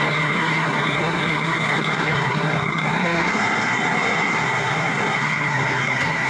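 Diesel engine of a container semi-truck running steadily, heard through its vertical chrome exhaust stack right beside the listener. Its low note shifts slightly about three seconds in.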